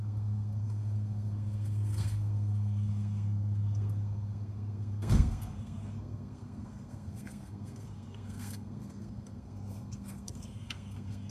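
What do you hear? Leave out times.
A steady low machine hum with a few small metallic clicks of parts being handled on the tractor's pedal linkage.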